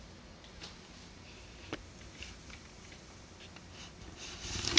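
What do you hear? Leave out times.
Handling noise as the camera is moved.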